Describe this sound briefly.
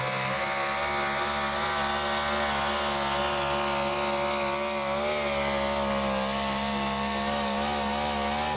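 Pro Stock 4x4 pulling truck's engine at full throttle under load through a pull.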